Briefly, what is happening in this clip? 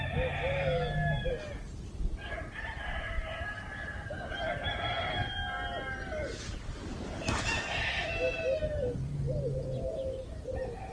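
Roosters crowing faintly, several long crows one after another, some overlapping.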